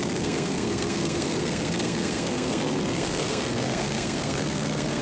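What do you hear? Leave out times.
Several small motorcycle engines revving together at a race start line.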